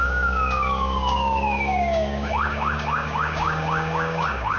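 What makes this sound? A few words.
siren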